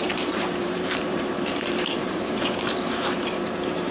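A person chewing and biting into deep-fried turkey, with scattered small crunching clicks.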